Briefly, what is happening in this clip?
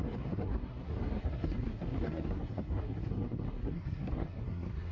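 Wind rushing over the microphone of a motorcycle-mounted camera at riding speed, with the motorcycle's engine running underneath.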